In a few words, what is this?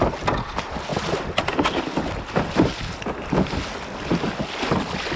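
kayak paddle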